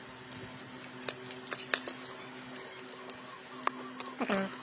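Scattered light clicks and taps of metal parts being handled: a bicycle chainring and a bolt set against an angle grinder's armature shaft. A steady low hum runs underneath, and a short falling pitched sound comes near the end.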